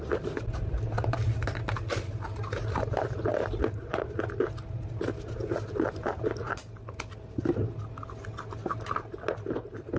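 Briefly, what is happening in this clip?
Close-up biting and chewing of a brittle dark grey slab of eaten earth, giving dense, crisp crunches and crackles with short pauses between bites.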